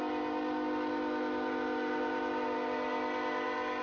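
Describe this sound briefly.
Hockey goal horn blowing three long, steady blasts.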